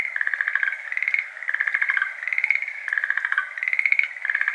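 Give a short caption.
A chorus of Schlegel's green tree frogs calling: many overlapping short, pulsed trills.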